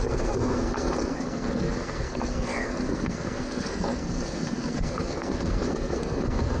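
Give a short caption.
Hardtail mountain bike riding fast down a dirt trail: steady wind rush over the camera microphone and tyre noise on dirt, with frequent knocks and rattles from the bike over bumps.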